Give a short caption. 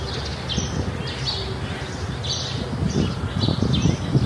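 Scattered sharp knocks of a hammer on the wooden planking of a boat hull under construction.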